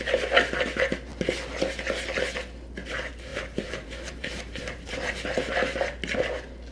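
Buttered graham cracker crumbs being stirred in a plastic mixing bowl: faint, irregular scraping and rustling.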